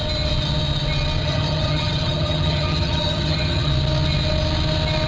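CN freight train with its EMD diesel locomotives, heard as a loud, steady low rumble with several steady high tones running over it.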